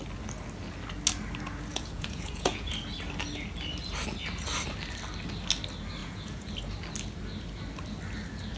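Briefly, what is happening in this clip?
Eating rice and curry by hand: fingers mixing wet food on a steel plate, and chewing. It is heard as scattered short clicks and smacks, a few sharper than the rest, over a steady low hum.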